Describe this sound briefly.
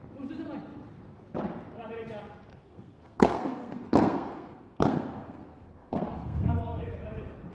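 Padel rally.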